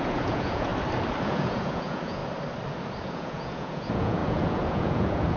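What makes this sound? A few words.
stream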